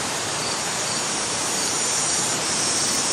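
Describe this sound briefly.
Insects chirping.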